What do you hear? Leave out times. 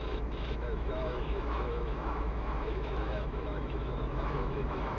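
Low, steady engine and tyre rumble of a car driving at low speed, heard inside the cabin through a dashcam.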